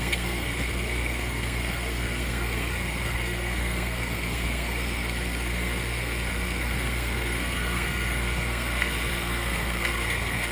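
Kioti 3054 compact tractor's diesel engine running steadily, heard faintly from far off as a low, even hum.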